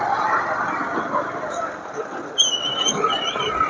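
Wind and road noise of a motorbike riding along at speed, a steady rushing sound. During the last second and a half, a high, slightly wavering whistle-like tone sounds twice.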